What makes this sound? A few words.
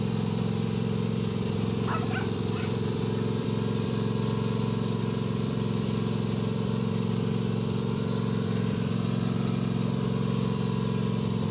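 riding mower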